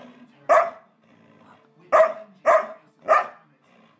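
Samoyed barking: five short, sharp barks, two at the start and then three in quick succession after a pause of about a second.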